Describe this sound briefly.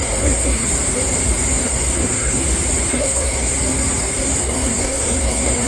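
Steady outdoor night ambience: a constant high-pitched insect drone over a low, even rumble.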